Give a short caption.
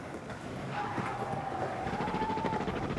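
Skateboard wheels rolling over pavement, the roll growing louder.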